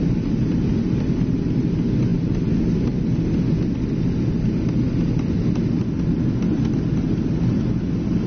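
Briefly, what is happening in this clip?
Steady low drone inside the cabin of a Boeing 777-300ER in flight: engine and airflow noise heard from a window seat beside the wing and engine.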